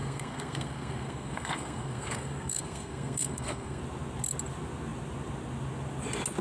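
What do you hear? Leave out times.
Several sharp metallic clicks and clinks, spread irregularly, as tools and parts are handled in a car's engine bay, over a steady low hum.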